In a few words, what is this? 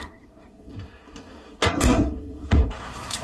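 microwave oven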